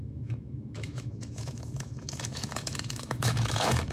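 Foil wrapper of an Illusions football trading-card pack being crinkled and torn open by hand. The crackling starts after about a second, and the loudest tearing comes near the end.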